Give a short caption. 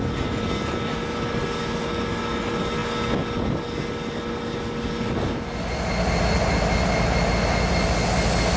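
Diesel freight locomotives running at low speed during switching.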